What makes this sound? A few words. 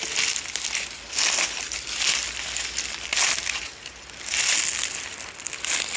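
footsteps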